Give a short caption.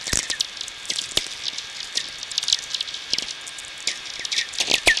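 VLF radio receiver audio of natural radio emissions: a busy, irregular crackle of sferics, the clicks from distant lightning strikes, over a steady hiss. Many clicks end in a short falling ping (tweeks).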